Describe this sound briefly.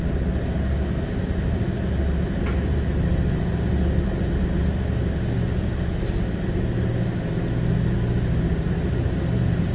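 Inside a Stadler Class 755 FLIRT bi-mode train on the move: a steady low drone from its diesel power pack engine over the running rumble of the train, picked up close by a contact microphone.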